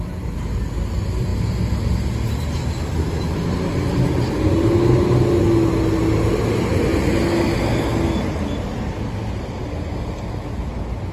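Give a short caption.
AnsaldoBreda P2550 light-rail train pulling out of a station.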